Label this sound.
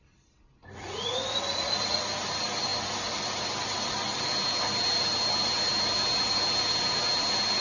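balloon pump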